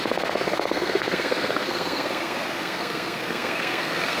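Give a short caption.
Su-27 fighter jet engines running on the airfield.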